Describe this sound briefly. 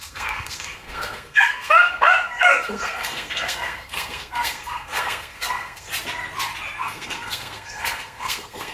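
Dachshunds barking in short, high yips.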